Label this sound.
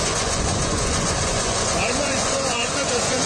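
reaper engine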